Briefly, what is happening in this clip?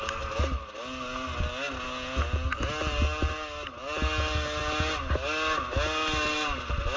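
Small 50cc youth motocross bike engines racing, their pitch rising and falling again and again as riders twist the throttle and let off, over a constant low rumble.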